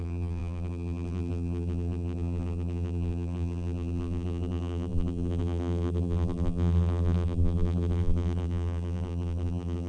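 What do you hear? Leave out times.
Triumph Tiger 800 motorcycle's three-cylinder engine running on a twisty road, its note rising and falling as the rider works the throttle through the bends.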